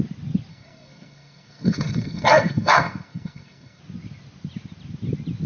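Two short, loud animal calls about half a second apart, over low rustling and footfalls on the ground.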